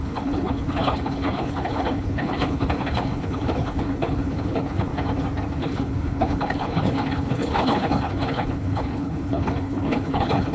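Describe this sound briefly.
Komatsu PC210 hydraulic excavator's diesel engine running steadily under load with a constant hum, over irregular metallic clanks and rattles as its bucket presses a steel sheet pile down into the wet ground.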